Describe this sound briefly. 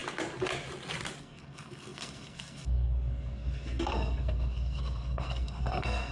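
A new spin-on oil filter being handled and screwed onto a tractor engine's filter mount: irregular metallic clicks and clinks with light rustling.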